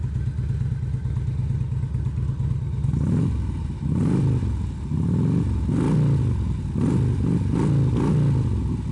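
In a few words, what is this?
motorcycle exhaust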